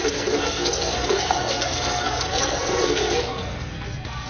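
Toilet flushing: water rushes into the bowl, easing off about three and a half seconds in, then swells briefly again near the end.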